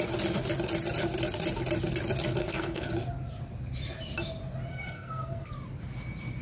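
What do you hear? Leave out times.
Wire balloon whisk beating egg and sugar in a glass bowl: a fast, steady clatter of the wires against the glass.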